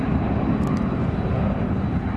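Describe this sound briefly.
C-17 Globemaster III's four Pratt & Whitney F117 turbofans at takeoff power through the takeoff roll and climb-out.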